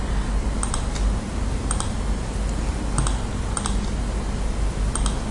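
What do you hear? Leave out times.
Computer mouse buttons clicking a dozen or so times, some as quick double clicks, while checkboxes are selected and dragged into line in a GUI layout editor. The clicks are faint, over a steady low hum.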